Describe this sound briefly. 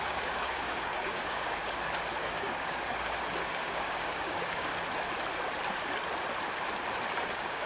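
Steady rushing of a stream flowing over rocks.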